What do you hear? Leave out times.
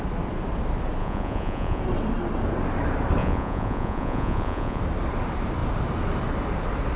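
Steady street traffic noise with vehicle horns.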